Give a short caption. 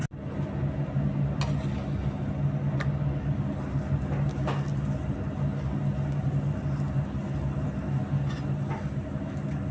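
A steady mechanical hum under the faint hiss of a paratha frying in butter in a non-stick pan.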